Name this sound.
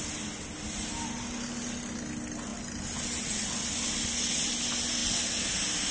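bicycle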